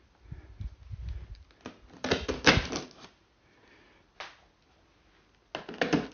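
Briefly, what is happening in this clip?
Utility knife cutting through packing tape and cardboard along the seam of a taped-up box, in short bursts of slicing and tape crinkling separated by pauses.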